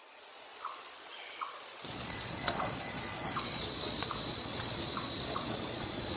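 Jungle insects droning in a steady high-pitched chorus that fades in from silence. A second, lower insect tone joins about two seconds in and grows louder, with a few faint short chirps scattered through it.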